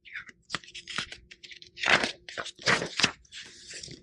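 Paper pages of a picture book being handled and turned: a string of crinkling, rustling paper sounds, loudest about two and three seconds in.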